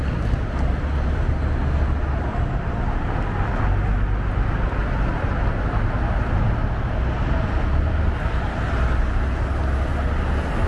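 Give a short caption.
Steady city street traffic: cars running past in a continuous wash of engine and tyre noise with a constant low rumble.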